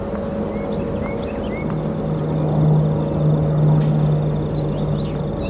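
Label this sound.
bird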